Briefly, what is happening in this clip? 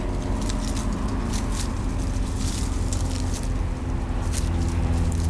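Two small dogs play-wrestling on grass and dry leaves: scuffling paws and rustling with scattered short clicks, over a steady low hum.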